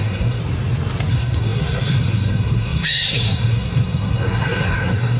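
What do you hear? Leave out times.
Steady low rumble of outdoor background noise.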